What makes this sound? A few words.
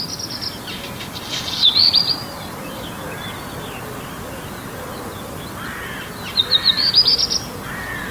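songbird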